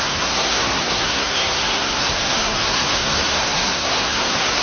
Rijeka, Croatia - Building under construction